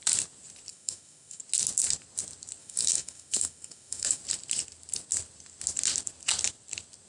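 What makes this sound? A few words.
candy wrapper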